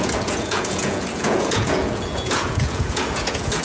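DNG automatic jigging reel hauling in a line of hooked fish: irregular knocks and thumps as fish and line strike the reel's arm and the boat's side, over a low rumble from the boat.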